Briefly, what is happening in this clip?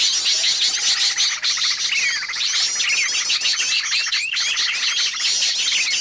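Dense, noisy chorus of many sooty-headed bulbuls (kutilang) calling and chattering over one another, a bird-trapping lure recording.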